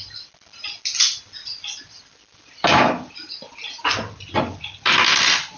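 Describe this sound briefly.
K'nex plastic rods and connectors clicking and clattering as they are handled, picked up and snapped together on a wooden tabletop. A few sharp clicks come first.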